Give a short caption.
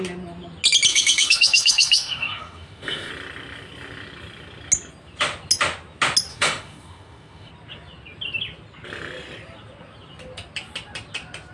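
Lovebird chirping.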